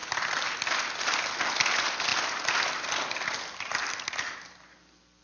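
A congregation applauding, fairly faint, dying away about four and a half seconds in.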